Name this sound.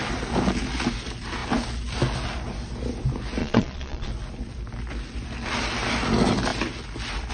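soapy water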